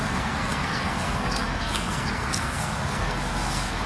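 Outdoor ambience at a park pond: a steady low rumble, with faint short high bird chirps and light ticks scattered through it.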